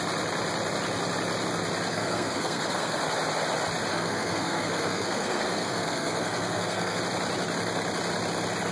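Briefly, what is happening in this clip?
Nitro dragster's supercharged V8 idling steadily during its pit warm-up.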